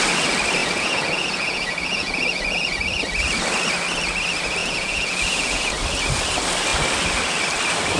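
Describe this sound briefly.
Wind buffeting the microphone over gentle surf on the shore.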